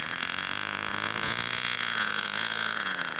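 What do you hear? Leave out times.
Super Tigre G-60 two-stroke glow engine of a model aircraft running at low throttle while taxiing.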